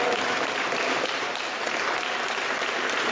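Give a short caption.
Concert audience applauding, dense and steady, with a few voices among the clapping.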